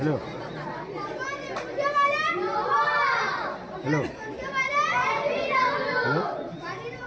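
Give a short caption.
Several children's voices shouting and talking over one another.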